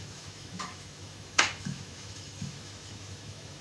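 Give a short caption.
Wooden rolling pin rolling out flour-dusted paratha dough on a rolling board: faint rubbing and scuffing, with a few sharp clicks and knocks.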